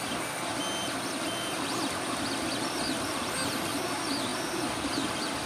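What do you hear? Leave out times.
Ender 3 Pro 3D printer running a print: its stepper motors whine in short rising and falling tones over a steady whirr.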